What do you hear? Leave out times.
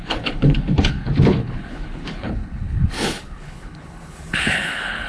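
Heavy wooden door being opened by hand: a run of clicks, knocks and low clunks from the latch and door.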